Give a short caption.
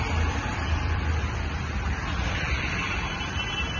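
Road traffic: a steady low rumble with several vehicles swelling past one after another.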